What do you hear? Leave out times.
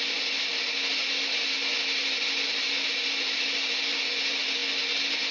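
Countertop blender blending soaked almonds with water into almond milk.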